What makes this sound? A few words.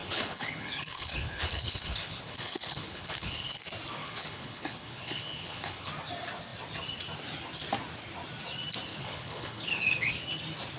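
birds and chewing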